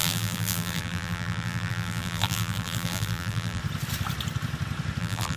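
Shallow muddy water sloshing and trickling as hands grope through it and grip a large catfish, with small scattered splashes over a steady low rumble.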